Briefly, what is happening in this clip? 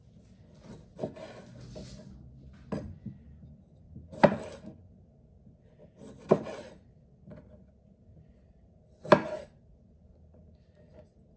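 Kitchen knife slicing cherry tomatoes in half on a wooden cutting board.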